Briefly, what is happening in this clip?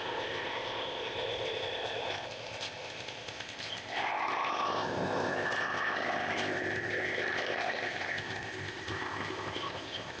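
Model Class 37 diesel locomotive's DCC sound, an English Electric engine recording played through a small EM1 speaker in the fuel tanks.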